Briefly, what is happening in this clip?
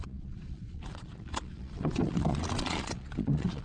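Wind rumbling on the microphone while gear is handled in a plastic kayak.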